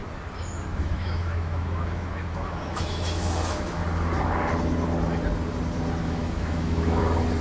berlin wall of sound-outside zirkus kabuwazi. j.dickens 020909
Berlin, Germany